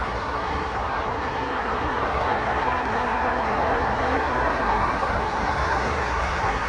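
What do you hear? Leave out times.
Highway traffic passing alongside the tracks: cars and trucks going by one after another, their tyre noise swelling and fading as each passes.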